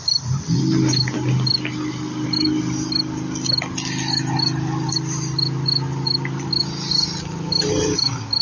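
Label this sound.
cricket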